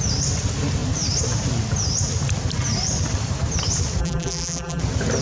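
A high, sharp chirping call repeated about once a second, each chirp dipping and rising in pitch, over a steady low rumble.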